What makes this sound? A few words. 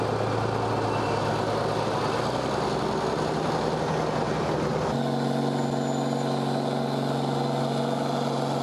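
tractor engine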